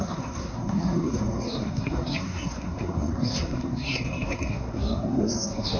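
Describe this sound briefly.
Small songbirds at a backyard feeder giving many short, high chirps and calls scattered throughout, with the flutter of wings as they come and go. A steady low rumble lies underneath.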